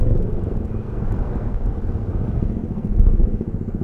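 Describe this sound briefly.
Suzuki V-Strom's V-twin engine running under way, heard from the rider's position with road and wind noise. The engine note shifts up and down several times.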